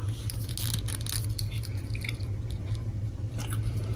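A plastic action figure handled and posed in the hand: faint scattered clicks, scratches and rubbing from its joints and the fingers on its plastic, over a steady low hum.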